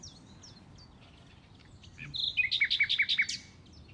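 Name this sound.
bird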